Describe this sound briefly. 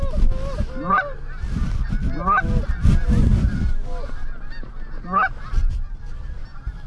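Canada geese honking.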